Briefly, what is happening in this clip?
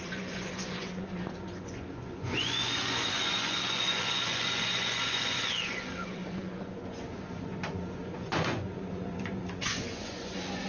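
A sensor faucet runs in an M7 railcar's restroom over the car's steady low hum.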